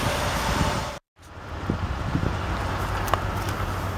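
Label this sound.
outdoor ambience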